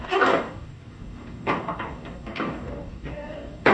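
A handful of irregular knocks and clacks as small hard objects are picked up, moved and set down on a countertop, with a louder knock near the end.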